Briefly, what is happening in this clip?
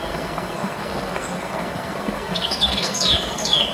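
Small rocky stream running steadily over low cascades.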